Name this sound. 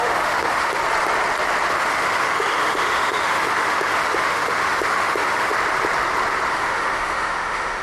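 applause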